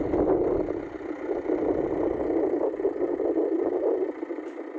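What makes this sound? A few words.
engine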